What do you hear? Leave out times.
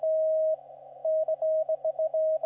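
Morse code on the 15-metre amateur band.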